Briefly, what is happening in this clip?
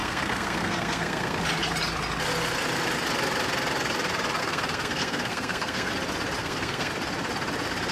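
Vintage tractor engines running as the tractors drive past one after another, their low engine note changing as each one goes by.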